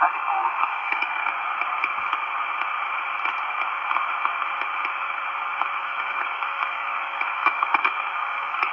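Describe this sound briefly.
Marko CB-747 CB radio receiving on the 11-metre band: steady static hiss from its speaker, squeezed into a narrow radio-audio range.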